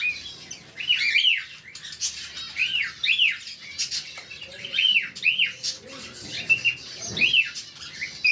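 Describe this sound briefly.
Red-whiskered bulbul mimicking a cockatiel's call.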